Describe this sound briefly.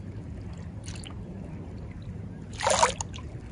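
Small waves on a calm sea lapping and sloshing at the water's edge over a low, steady wash, with a few brief plops and splashes.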